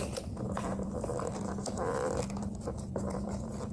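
Plastic toy packaging being pulled and torn open by hand: scattered crinkles, clicks and short ripping sounds.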